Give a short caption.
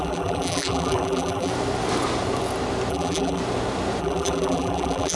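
Small whittling knife cutting into a hand-held wooden figure.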